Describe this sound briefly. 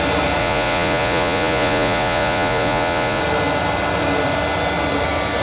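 Electric heat gun running steadily: a constant rush of blown air with a steady low hum. It is heating arrow shafts so they can be straightened.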